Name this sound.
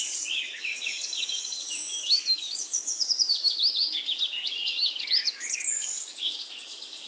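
songbird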